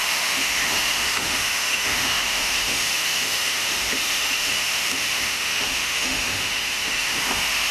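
Crab pieces frying in hot mustard oil and spice masala in a steel kadai, sizzling with a steady hiss while a metal spatula stirs them.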